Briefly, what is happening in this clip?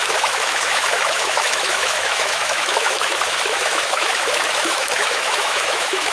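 Shallow brook babbling over rocks.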